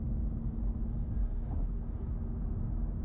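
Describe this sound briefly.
Car driving at motorway speed.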